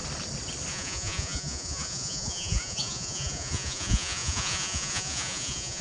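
Steady high insect buzz of crickets with a few bird chirps, over the crinkle and knock of hands working plastic food wrapping on a steel table, with a light knock about four seconds in.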